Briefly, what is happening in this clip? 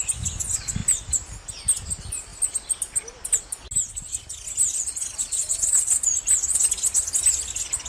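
Red-necked tanager (saíra militar) singing: a fast, unbroken run of very high, thin twittering notes.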